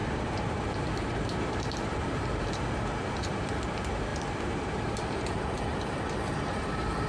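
Jungner US-450 tool and cutter grinder running with its spindle at 1500 RPM: a steady, even machine noise with scattered light ticks as the table is cranked by hand in cross travel.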